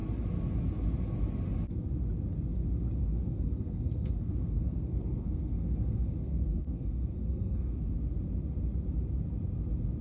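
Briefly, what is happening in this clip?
Airbus A321neo cabin noise on final approach with flaps extended: the steady rumble of its engines and the airflow, heard inside the cabin.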